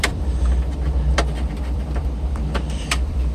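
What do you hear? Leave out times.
A steady low car rumble with a hum, the vehicle idling, under scattered sharp clicks and rustles as wiring and radio parts are handled. The new head unit is not yet putting any sound through the speakers.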